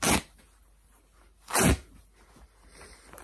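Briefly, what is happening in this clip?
A small Superdry hoodie being ripped apart by hand.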